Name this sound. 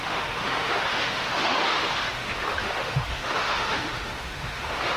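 water waves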